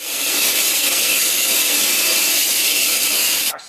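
Loud workshop power tool running with a harsh, even hiss over a steady hum, cut off abruptly near the end.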